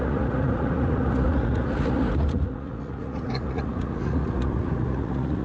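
Car moving slowly, with a steady low engine and road rumble. A thump comes about two and a half seconds in, after which the rumble is quieter.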